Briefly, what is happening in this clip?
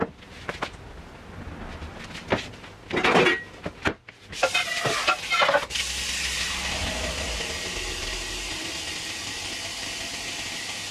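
Dishes being washed by hand at a kitchen sink: tap water running, broken up by repeated clinks and clatters of crockery and utensils.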